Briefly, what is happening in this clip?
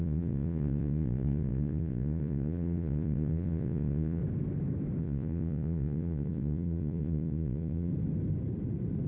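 Boeing 737-800's CFM56-7B turbofan engines at takeoff thrust, heard inside the cabin over the wing: a steady, loud roar heaviest in the low end, through the takeoff roll and liftoff.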